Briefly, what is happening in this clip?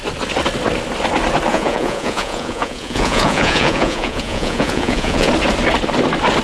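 Mountain bike riding down a rough dirt singletrack: tyres rolling over dirt and stones, with many quick rattles and knocks from the bike over bumps, and wind rumbling on the microphone.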